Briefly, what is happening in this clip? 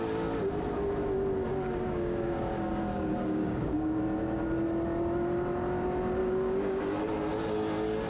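Late model stock car's V8 engine at racing speed around a short oval: the engine note climbs steadily down each straight.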